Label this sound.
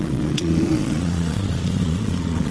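scooter engine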